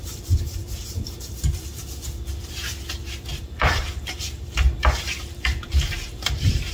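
Gloved hands rubbing olive oil and spices into raw salmon fillets on a metal sheet tray: soft, irregular rubbing with a few sharp clicks, the loudest about halfway through.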